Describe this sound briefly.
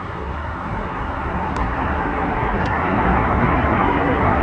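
Twin-engine widebody jet airliner on its landing roll.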